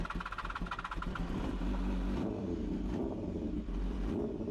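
A 2013 BMW S1000RR's inline-four cranks on its starter for about a second and a half, then catches and runs, with about three short throttle blips through its new Racefit exhaust. It is a cold start that was slow to fire because the throttle was being revved as it started.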